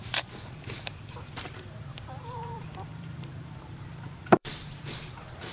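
Knife and fingers peeling cassava roots: short scratchy strokes as the rind and skin are pulled and scraped off. A short wavering call sounds around the middle, and a sharp click about four and a half seconds in is the loudest sound.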